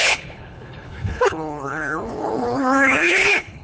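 A loud, animal-like vocal call: a short sharp cry right at the start, then about a second later a long wavering call lasting about two seconds that rises in pitch near its end.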